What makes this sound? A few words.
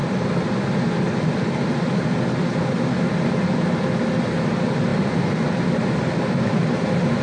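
car wash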